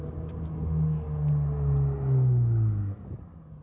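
Ferrari sports car engine passing close by, its note falling steadily in pitch and growing louder before it drops away sharply about three seconds in.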